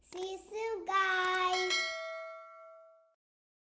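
A child's high voice sings a short wordless phrase over a couple of seconds, with a few clicks. A bell-like ding then rings out and fades away by about three seconds in.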